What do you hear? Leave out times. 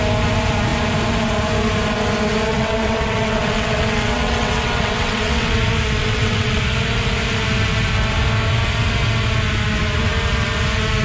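Steady whine of a small remote-controlled aircraft's motor and propeller, its pitch wavering slightly, over a low rush of wind.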